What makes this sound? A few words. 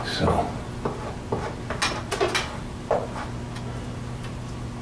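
sculpting tool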